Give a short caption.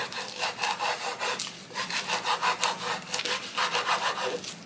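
Kitchen knife slicing a nori-wrapped gimbap roll on a wooden cutting board, quick back-and-forth sawing strokes slice after slice, with a few sharper knocks of the blade on the board.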